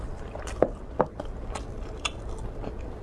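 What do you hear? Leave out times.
Close-miked biting and chewing as meat is gnawed off a braised pork fan bone (shoulder blade). A steady run of small sharp clicks.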